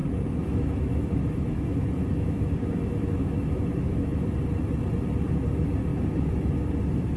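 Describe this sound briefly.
Steady cabin noise in an Airbus A320-214 climbing after takeoff: its CFM56-5B engines running under power and the rush of airflow past the fuselage, a constant deep rumble that does not change.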